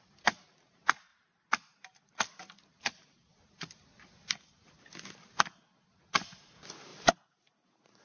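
Hatchet chopping into a fallen conifer trunk: about a dozen sharp blows, one roughly every half to three-quarters of a second, stopping shortly before the end.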